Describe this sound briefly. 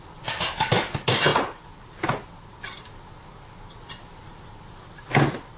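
Metal parts being handled: sharp clinks, clatters and short scrapes of metal on metal, in irregular bursts.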